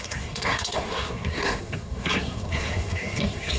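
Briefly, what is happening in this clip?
Scattered metallic clicks, clinks and knocks of hand tools and bolts on a car's rear suspension hardware during work underneath.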